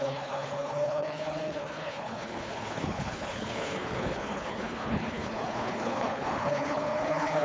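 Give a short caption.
The electric drive motors of CFMOTO's youth electric dirt bike and EV110 electric ATV whine as they ride around, the pitch rising and falling as they speed up and slow down.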